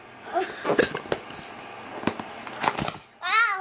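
A toddler's voice: short vocal sounds early on and one clear high-pitched call near the end, with a few sharp clicks in between.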